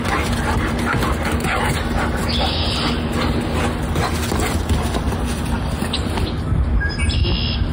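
Two German shepherds playing rough: scuffling and scattered thumps as they run and wrestle on grass, with a few short sharp knocks.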